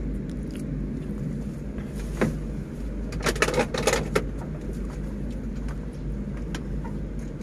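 Old truck's engine idling steadily, heard from inside the cab, with a knock about two and a half seconds in and a short burst of knocks and clatter a second later.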